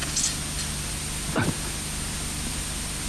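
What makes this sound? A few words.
knife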